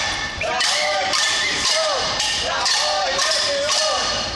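Protesters banging pots and pans and clapping in a steady beat, about two sharp bangs a second, with voices chanting in rhythm between the strikes: a cacerolada.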